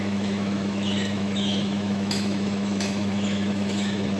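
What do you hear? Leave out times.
Metal spoon clinking and scraping against a ceramic bowl while eating, with several light clinks.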